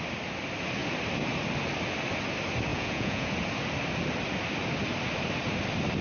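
Ottawa River floodwater pouring through the Chaudière Falls dam gates: a loud, steady rush of churning whitewater from a river in flood.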